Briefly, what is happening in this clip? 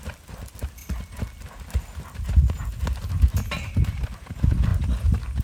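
Hoofbeats of a ridden horse moving around a soft sand arena: a steady run of dull thuds.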